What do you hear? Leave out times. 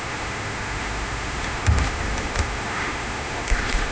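A handful of scattered computer keyboard keystrokes, sharp separate clicks, over a steady low background hum.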